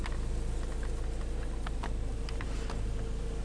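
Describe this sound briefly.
Inside a car rolling slowly on an unpaved gravel farm driveway: a steady low road and engine rumble with scattered sharp ticks of small stones under the tyres.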